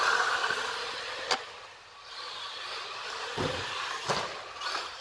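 Electric 390 motor and gearbox of a 1:12 HBX Transit RC crawler whirring as it drives over rough ground, easing off about two seconds in and then picking up again, with a few sharp knocks.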